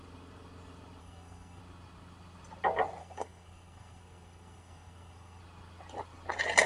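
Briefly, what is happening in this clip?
Mostly quiet, with a steady low hum.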